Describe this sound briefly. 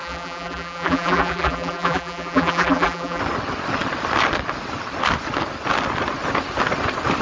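Wind rushing over a microphone mounted on the outside of a moving car, mixed with road and engine noise and scattered small knocks.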